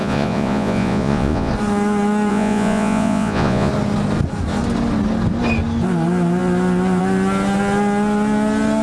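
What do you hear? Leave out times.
Mazda RX7 race car's rotary engine heard from inside the cabin.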